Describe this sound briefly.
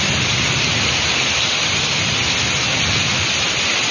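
Heavy rain falling on floodwater that covers a street, a steady hiss.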